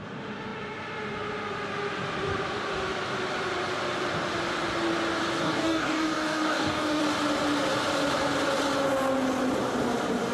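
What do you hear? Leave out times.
A Metrovagonmash 81-717/714 metro train pulls into the platform and slows to a stop. Its traction motors whine, falling steadily in pitch as it brakes.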